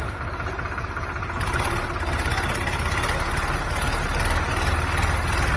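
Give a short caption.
Farm tractor's diesel engine running steadily with a low, even chugging beat.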